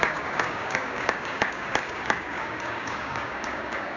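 Hand clapping, about seven sharp, evenly spaced claps at roughly three a second that stop just past the halfway mark, over the steady background noise of a sports hall.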